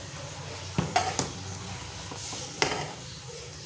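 Metal ladle stirring kadhi in an aluminium pot, clinking against the pot: three quick knocks about a second in and another near three seconds, over a low steady hum.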